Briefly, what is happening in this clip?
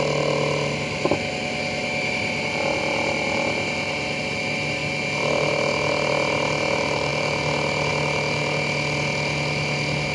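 Chinese micro lathe's small electric motor running steadily with a high whine as it spins a wooden workpiece.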